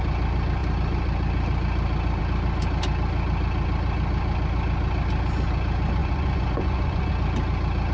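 Kubota M6040 tractor's diesel engine idling steadily, heard from inside the cab, with a few light clicks and taps from handling the ceiling speaker and screwdriver.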